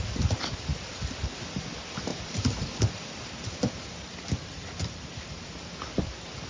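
Two dogs play-fighting: irregular soft taps, scuffs and thumps of paws and bodies scrambling on grass and a rubber mat.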